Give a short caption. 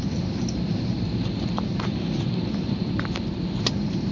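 Steady low roar of a jet airliner's engines and rushing air heard from inside the cabin on final approach, with a faint steady high whine and small scattered clicks.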